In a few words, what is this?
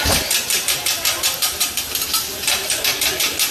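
spatula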